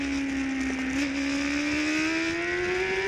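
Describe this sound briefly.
Racing motorcycle engine heard from onboard, running hard at high revs.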